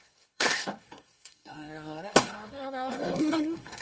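Dishes and kitchen items clattering as a cluttered counter is cleared: a short noisy clatter about half a second in and a sharp clink near the middle, with a woman's wordless voice over it.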